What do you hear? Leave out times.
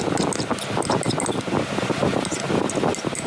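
Metal spoon clinking and scraping against glass bowls as dressed coleslaw is scooped and tipped from a glass mixing bowl into a smaller glass bowl, with the rustle of shredded cabbage shifting. There are frequent sharp clinks throughout.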